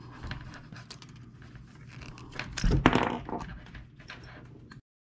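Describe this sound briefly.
Stranded steel control cable being hand-spliced: stiff wire strands ticking and scraping against each other and a screwdriver as one strand is pushed through under two others.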